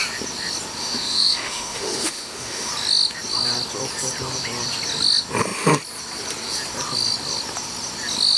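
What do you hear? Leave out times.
Night chorus of insects.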